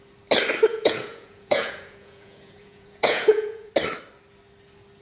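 A person coughing: three harsh coughs, a short pause, then two more.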